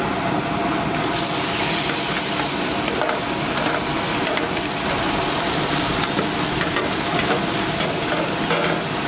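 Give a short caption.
Chopped onions, green chillies and garlic sizzling steadily in hot oil in a large iron kadai, with scattered clicks and scrapes of stirring.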